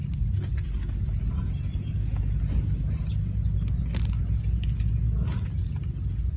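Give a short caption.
Hands breaking and sorting freshly harvested ginger rhizomes, with scattered soft clicks and rustles, over a steady low rumble.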